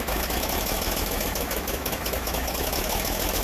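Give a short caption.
1959 Kenworth truck's engine running just after a cold start in freezing weather.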